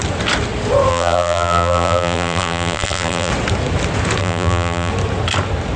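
Free-range hen pecking at a cabbage-like leaf on concrete: a few sharp pecking taps, two close together about three seconds in. A short chicken call is heard about a second in.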